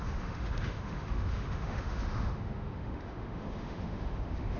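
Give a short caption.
Small sea waves washing against rocks, with wind rumbling on the microphone.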